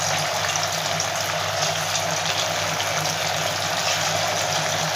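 Marinated chicken pieces deep-frying in hot oil in a heavy aluminium kadai: a steady sizzle as pieces are dropped in one by one.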